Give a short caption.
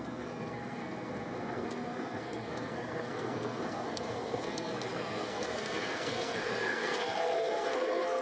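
G-scale model passenger train rolling along its garden-railway track, its wheels running with a stream of light clicks over the rails.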